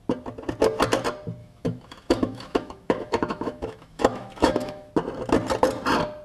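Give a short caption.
Corroded iron axe head being scraped with a flat hand tool to break off its corrosion crust. Separate scrapes come first.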